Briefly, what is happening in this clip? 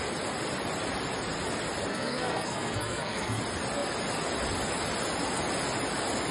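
Floodwater rushing through a street: a steady, even rush of fast-flowing water.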